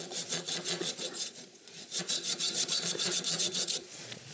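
Hacksaw blade scraping excess hemp sealing fibre off a threaded steel-pipe joint at a valve, in quick rasping strokes, several a second, with a short break a little before halfway through.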